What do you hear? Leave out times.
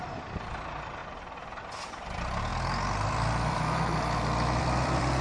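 1981 Caterpillar 518 skidder's diesel engine pulling hard as the machine drives.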